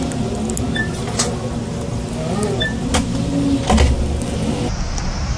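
An iPhone being handled and set down on a silicone repair mat: a few light clicks and one sharp knock about three and a half seconds in, over a steady low room hum.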